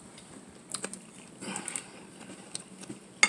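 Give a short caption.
Close-up chewing of spaghetti and garlic bread, with a metal fork clicking and scraping against a glass bowl.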